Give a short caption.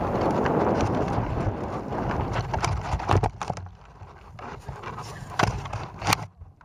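Wind buffeting the microphone of a camera hanging from a tethered balloon: an uneven low rumble that rises and falls.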